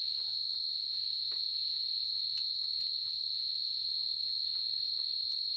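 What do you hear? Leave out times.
Steady, high-pitched chorus of insects such as crickets or cicadas.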